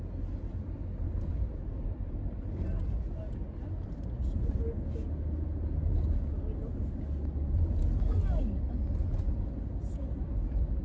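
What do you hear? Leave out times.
Road noise inside a moving car's cabin: a steady low rumble of engine and tyres.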